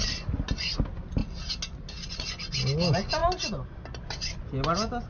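A metal spoon scraping and clinking against the inside of a metal cooking pan, a quick run of short strokes, as the last of a chicken curry is scraped out into a bowl.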